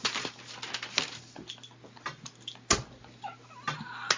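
Two people laughing breathlessly in wheezes and gasps, with scattered clicks and rustles and one sharp knock about three seconds in.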